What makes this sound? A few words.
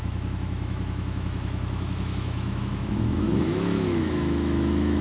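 motorcycle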